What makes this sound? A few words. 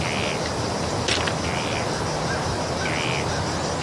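rural ambience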